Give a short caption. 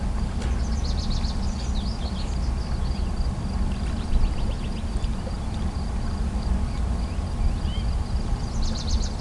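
Steady low outdoor rumble of open riverbank ambience.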